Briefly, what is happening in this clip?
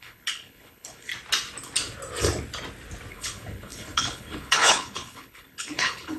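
Metal spoons clinking and scraping against a pan and bowls as two people eat, with chewing between the clinks; the clinks are short and irregular.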